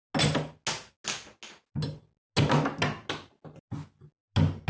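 Steel hammer knocking the wooden handle off a rusty old file's tang held in a vise: about a dozen sharp metal knocks in uneven bursts, a few with a brief high ring.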